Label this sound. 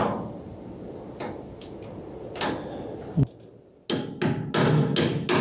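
mallet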